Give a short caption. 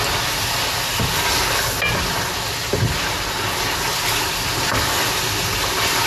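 Chicken pieces sizzling as they fry in oil in an aluminium karahi, stirred with a wooden spoon that knocks and scrapes against the pan now and then.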